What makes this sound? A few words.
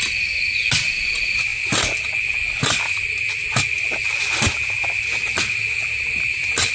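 hoe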